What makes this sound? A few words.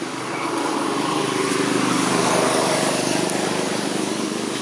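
motor vehicle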